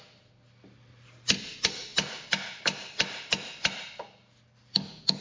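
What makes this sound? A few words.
hammer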